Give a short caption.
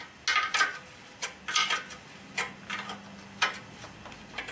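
Metal parts and hand tools clinking and clicking while a motorcycle's rear suspension link and its bolt are fitted.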